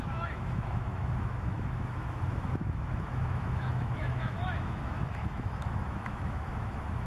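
Distant voices calling out across a cricket field, faint and brief, over a steady low rumble of outdoor background noise.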